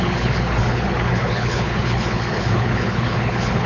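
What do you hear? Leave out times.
Wooden graphite pencil scratching lightly on paper in short, intermittent strokes, over a steady low hum.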